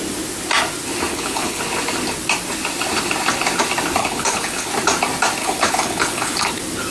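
Mini lathe's leadscrew handwheel being spun by hand, winding the carriage along the bed: a sharp click about half a second in, then irregular light mechanical ticks and clicks.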